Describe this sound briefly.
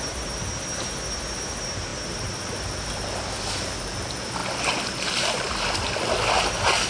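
Stream water sloshing and splashing as a woven bamboo basket is dipped and lifted in the shallows, water draining out through the weave.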